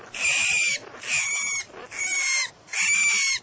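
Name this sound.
rodent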